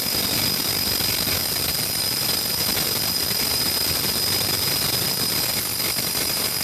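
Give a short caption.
Bosch RH540M rotary hammer running steadily, its motor giving a constant high-pitched whine over an even buzz.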